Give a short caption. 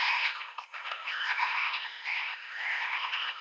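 Radio-controlled scale crawler truck with a Bronco body driving through mud and gravel: its electric motor and gears whine, rising and falling with the throttle, over the scrabble of the tyres.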